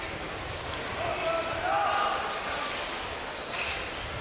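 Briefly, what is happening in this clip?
Sports-hall ambience during an indoor futsal match: a crowd murmuring and calling out, with scattered sharp knocks of the ball being kicked and bounced on the court.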